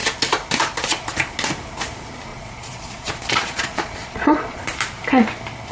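A tarot deck being shuffled by hand: a quick run of card snaps through the first couple of seconds, then a few more about three and a half seconds in. Two short voice sounds come near the end.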